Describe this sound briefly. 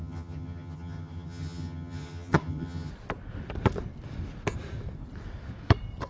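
Basketball bouncing on a hard outdoor court.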